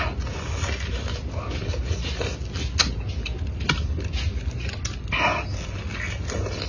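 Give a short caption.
Mouth sounds of eating fresh pineapple close to the microphone: biting, chewing and sucking the juicy flesh, with a few sharp clicks and smacks, over a steady low hum.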